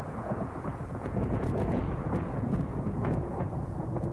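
Thunderstorm: loud rolling thunder, a continuous deep rumble with sharp crackles scattered through it.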